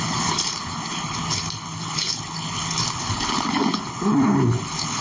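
Male lion giving a short, low groan about two-thirds of the way in, over a crackling background with scattered clicks.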